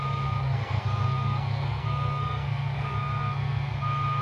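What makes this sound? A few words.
combine harvester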